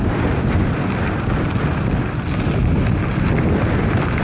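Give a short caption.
Heavy wind noise on the microphone of a handlebar-mounted phone as a mountain bike rolls down a dirt and gravel road, with the knobby tyres rumbling over the gravel.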